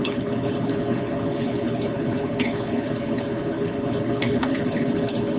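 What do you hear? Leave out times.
Noodles, clams and quail eggs cooking in water in a stainless steel wok, stirred with a metal ladle: steady bubbling and sloshing over a low hum, with four sharp clinks of the ladle against the pan.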